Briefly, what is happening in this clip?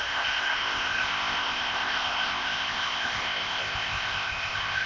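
HO-scale model coal train running on the layout: a steady mechanical drone with a constant high whine.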